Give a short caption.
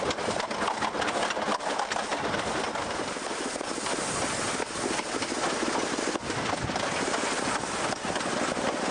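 Isle of Man Railway steam locomotive No. 4 Loch, a Beyer Peacock tank engine.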